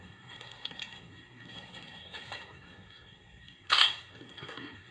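A single loud, sharp crunch as a kerupuk cracker is bitten about four seconds in, among quieter small clicks and rustles of eating.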